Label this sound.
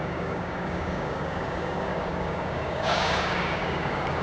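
locomotive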